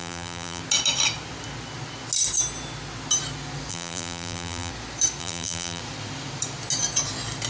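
A metal table knife clinking and scraping against a china plate while a baked cake is cut and a slice is worked loose: about a dozen short, sharp clinks scattered through, the loudest about two and a half seconds in. A low steady hum runs underneath.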